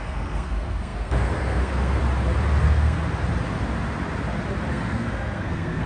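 Steady rumble of road traffic. It changes at an edit about one and a half seconds in and briefly grows louder in the low range around the middle.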